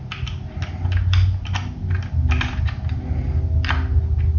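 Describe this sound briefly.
Irregular light clicks and taps of a hand tool working on small parts of a 1979 Johnson 15 hp outboard's powerhead, as a part is unfastened and removed, over a steady low hum.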